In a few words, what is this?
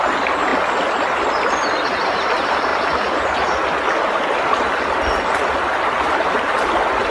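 river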